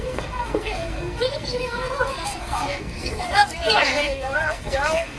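Young children's voices babbling and calling out without clear words as they play, with a higher-pitched call about three and a half seconds in.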